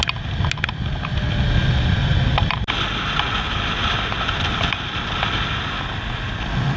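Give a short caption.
Motorcycle riding at road speed.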